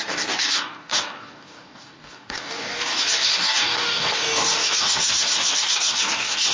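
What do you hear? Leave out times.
Sandpaper rubbed by hand over a steel gate's square tubing in fast back-and-forth strokes, scuffing off rust spots ahead of painting. The scraping comes in several bursts with short pauses between them.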